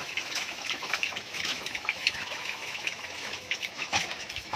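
A group of piglets eating from a shared rubber feeding pan: a faint, irregular patter of chewing and slurping smacks.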